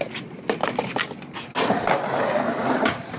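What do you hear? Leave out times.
Skateboard wheels rolling over rough concrete, with sharp clacks of the board popping, hitting ledges and landing.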